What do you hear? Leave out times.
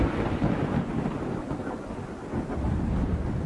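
A sudden loud thunderclap.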